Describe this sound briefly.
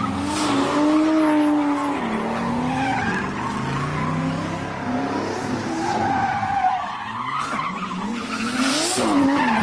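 Cars drifting in donuts: engines revving up and down over and over as the throttle is worked, over the steady squeal and hiss of rear tires spinning against the pavement.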